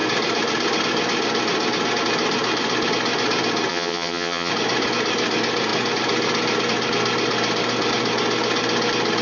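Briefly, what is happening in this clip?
Film projector running, with a steady rapid mechanical clatter over a constant hum.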